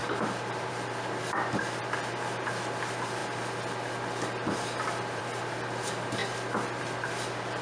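Wooden rolling pin rolling out paratha dough on a marble board: soft rubbing strokes with a few short knocks, the loudest a little over a second in.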